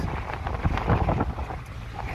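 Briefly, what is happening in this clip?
Strong, gusty wind buffeting the microphone at an open car window: a steady rush broken by irregular thumps from the gusts.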